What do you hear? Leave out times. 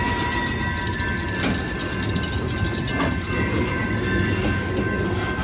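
Freight cars rolling past with their wheels squealing: several high, steady squeal tones come and go over a low rumble.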